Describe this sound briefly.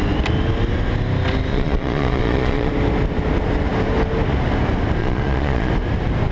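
Motorcycle engine pulling away and accelerating.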